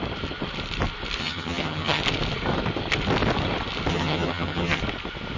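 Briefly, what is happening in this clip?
Wind buffeting the microphone of a Replay XD action camera riding in a pack of racing road bikes, a loud, uneven rumble, with irregular knocks and rattles from the bike and road running through it.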